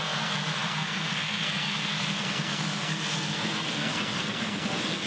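A full pack of two-stroke motocross bikes at full throttle together, accelerating away from the start in one dense, steady engine din.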